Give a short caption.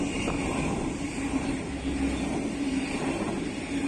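Container wagons of an intermodal freight train rolling past close by at steady speed: a continuous rumble of steel wheels on rail with a steady hum and constant fine clicking from the wheels and couplings.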